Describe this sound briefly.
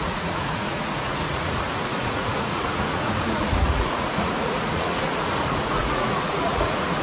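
Steady rush of falling water from a rainforest waterfall and its stream, an even unbroken hiss.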